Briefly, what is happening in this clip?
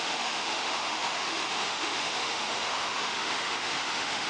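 Water pouring over a stepped concrete weir, a cascade of several low drops, making a steady, even rush.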